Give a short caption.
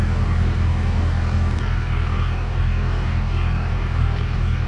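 Engine idling steadily with a deep, even low hum.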